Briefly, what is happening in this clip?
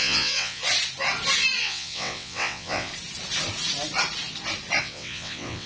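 Pigs squealing and grunting: many short, high-pitched calls overlapping one another with no break.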